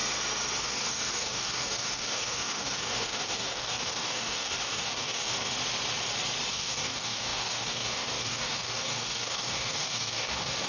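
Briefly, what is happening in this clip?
Timberking B-20 portable bandsaw mill's engine and band blade sawing through a white oak log, running steadily under load.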